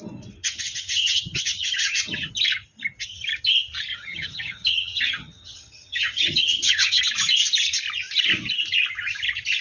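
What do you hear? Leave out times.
Hagoromo budgerigars chattering and warbling in dense, busy runs of chirps.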